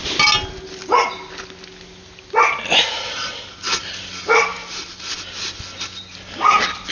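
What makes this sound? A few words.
dog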